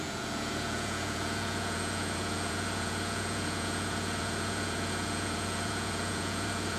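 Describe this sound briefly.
Zanussi Jet System ZJ1217 washing machine on a spin-only cycle set to 1200 rpm, its motor and drum running with a steady hum and whine.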